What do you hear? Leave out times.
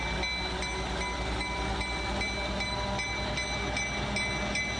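GE 40-ton switcher locomotive's Cummins diesel engine running as the locomotive moves slowly with a covered hopper car.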